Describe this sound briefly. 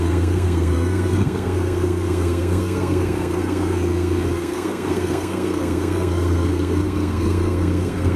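Komatsu PC210 hydraulic excavator's diesel engine running steadily while the boom and bucket dig soil, with a constant low hum throughout.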